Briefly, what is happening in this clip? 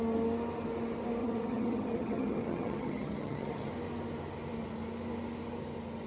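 John Deere self-propelled forage harvester running at work, picking up rowed grass and blowing chopped silage out of its spout into a trailer. A steady machine drone with a held tone over a dense rushing noise.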